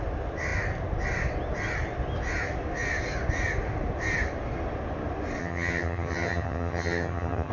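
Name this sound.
crow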